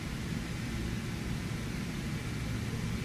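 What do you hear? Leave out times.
CNC machine running while it machines a crankshaft: a steady mechanical hiss and hum.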